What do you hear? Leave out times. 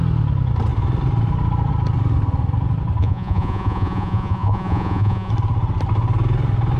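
Royal Enfield Himalayan's single-cylinder engine running steadily at low speed on a rocky dirt trail, heard from on the bike.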